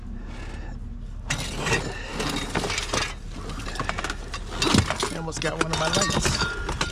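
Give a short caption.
Loose scrap metal clanking and rattling as pieces are shifted around on a loaded trailer, some pieces ringing briefly after they are struck.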